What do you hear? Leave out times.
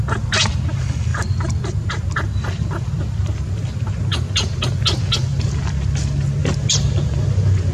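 Baby macaque crying in rapid series of short, high-pitched squeaks, in three bouts.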